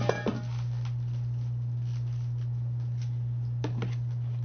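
A steady low electrical hum throughout, with a quick cluster of knocks and hair swishing in the first half second as long hair is flipped back, and two soft taps about four seconds in.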